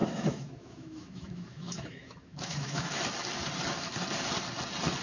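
Handling and rustling of packaging as a cardboard mystery box is opened and an item is unpacked: scattered clicks and scrapes at first, then a steady rustle from about two seconds in.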